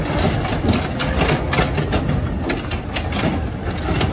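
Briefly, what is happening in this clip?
McNeilus-bodied garbage truck running at the curb with a series of clanks and clatters.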